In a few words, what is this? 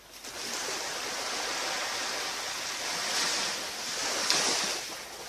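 waves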